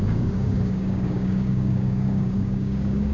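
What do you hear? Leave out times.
Yamaha VXR WaveRunner's 1.8-litre four-stroke engine and jet drive running, its pitch stepping up and down several times as the throttle is opened and eased, over wind and water noise.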